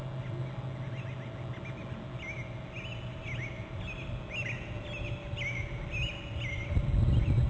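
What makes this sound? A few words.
bird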